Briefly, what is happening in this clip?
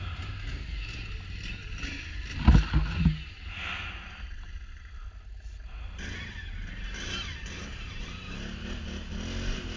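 Can-Am Renegade XMR 1000 ATV engine running and revving up and down under load.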